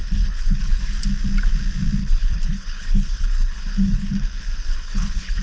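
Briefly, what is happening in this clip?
Shallow seawater sloshing and splashing in uneven surges as someone wades slowly through it, with a few small clicks.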